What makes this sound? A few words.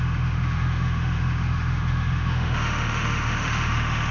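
truck engine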